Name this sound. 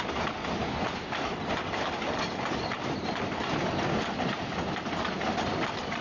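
steam train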